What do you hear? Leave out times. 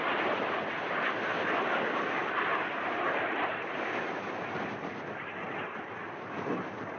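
Airbus A350-900's Rolls-Royce Trent XWB turbofan engines on landing approach.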